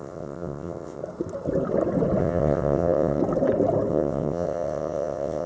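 Underwater bubbling and gurgling, swelling about one and a half seconds in and easing off near the end.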